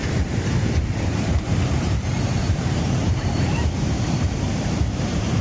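River rapids and a waterfall rushing over rocks: a loud, steady wash of white water, with wind buffeting the microphone.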